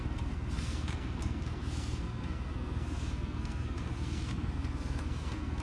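Steady low rumble of workshop background noise, with a few faint light clicks as a stainless flared hose fitting is threaded on by hand.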